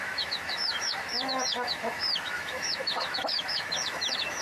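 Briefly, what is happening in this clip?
Young chicks peeping rapidly and almost without pause, short high falling peeps, while the brooding white Leghorn hen gives a few low soft clucks. Scattered light taps run through it.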